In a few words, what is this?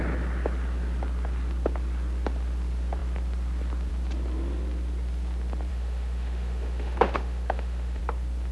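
hand tools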